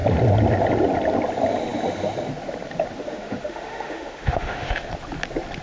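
A diver's exhaled breath bubbles underwater, a loud burst of rumbling and crackling for about a second and a half, then fading to a low crackle. A few sharp knocks come about four and a half seconds in.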